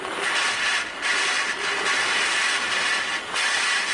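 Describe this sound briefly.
Typhoon winds and driving rain gusting, with a steady low whistle running under the rushing noise.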